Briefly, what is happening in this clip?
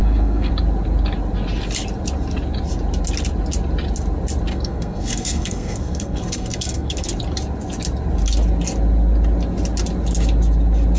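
Close-up chewing of a dense, soft chocolate bourbon ball: many short wet mouth clicks and smacks throughout.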